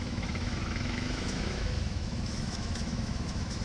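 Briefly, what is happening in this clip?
Steady low hum of a vehicle engine running.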